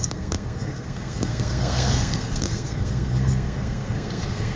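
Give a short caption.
Steady road and engine rumble inside a moving car's cabin.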